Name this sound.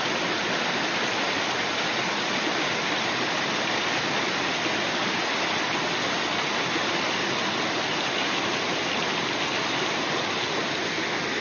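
water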